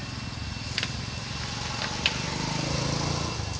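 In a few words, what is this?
vehicle engine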